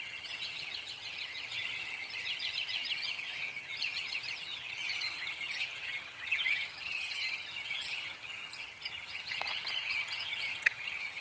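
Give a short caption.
Dawn chorus of many songbirds chirping and trilling together, faint and continuous, with a few brief clicks.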